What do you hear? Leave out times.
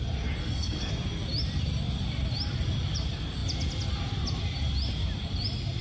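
A bird chirping over and over in short, high, quick calls over a steady low outdoor rumble.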